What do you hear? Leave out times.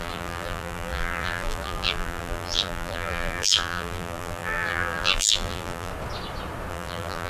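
Tree sparrow calling.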